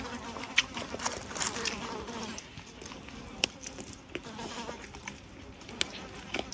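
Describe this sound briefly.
A person close to the microphone chewing and biting mouthfuls of sticky rice and cooked meat, with many small crunches and clicks.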